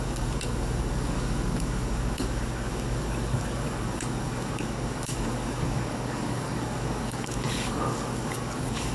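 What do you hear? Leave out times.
Scattered, irregular small clicks of a steel hook pick working the pin stacks inside a seven-pin Assa Abloy hospitality lock cylinder under tension, two of them louder, over a steady low hum.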